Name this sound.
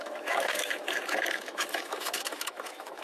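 zip tie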